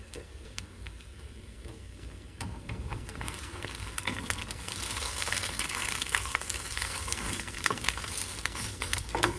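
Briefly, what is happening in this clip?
Food sizzling in hot pans: a ham slice frying on a nonstick griddle (comal) while a spatula presses and scrapes it.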